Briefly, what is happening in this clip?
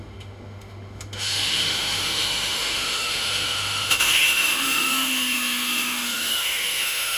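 Cordless angle grinder cutting into the sheet-metal panel of an arcade fruit machine.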